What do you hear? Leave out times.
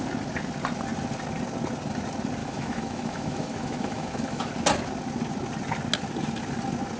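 Glass canning jars, a canning funnel and a metal lid clinking a few times as jars of mandarin segments are filled and capped, over a steady low hum.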